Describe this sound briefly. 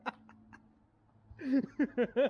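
A man laughing heartily in two bouts, each a quick run of rhythmic ha-ha pulses.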